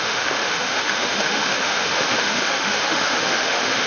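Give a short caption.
Shallow stream running over rocks: a steady rushing babble of flowing water.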